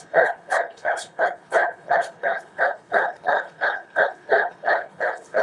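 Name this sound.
model steam locomotive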